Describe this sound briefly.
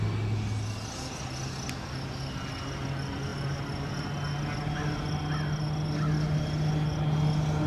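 Quest Kodiak 100's single PT6A turboprop running at taxi power as the plane taxis past.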